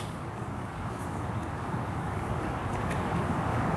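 A last hand clap as the applause ends, just after the start, then steady low outdoor background noise that grows slightly louder.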